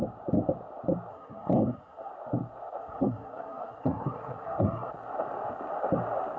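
Pool water sloshing and knocking against a floating waterproof camera housing, heard muffled through the sealed camera's microphone as irregular low thuds, about one or two a second.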